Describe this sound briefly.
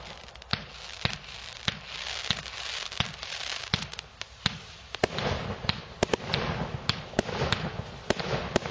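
GIMAT TB222 Tropic consumer fireworks battery firing.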